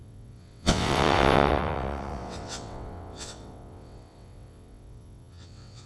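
A single shot from a Mosin-Nagant bolt-action rifle in 7.62×54R about half a second in. Its report rolls on as a long echo that swells and then fades over about two seconds. A few sharp clicks follow later.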